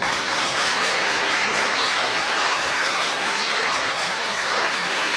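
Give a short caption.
Audience applauding.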